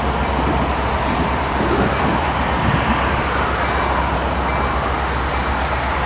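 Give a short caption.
BNSF coal train rolling past, its hopper cars making a steady rumbling noise.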